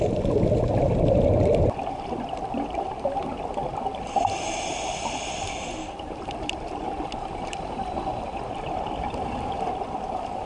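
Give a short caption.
Muffled underwater water noise, stepping abruptly louder and quieter a few times.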